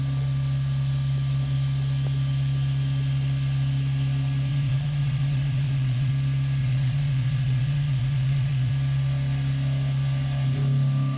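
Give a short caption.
Doosan NHM 6300 horizontal machining centre milling 316 stainless steel with a Kennametal HARVI I TE end mill: a steady low hum from the cutter in the cut over a loud hiss of coolant spray and flying chips.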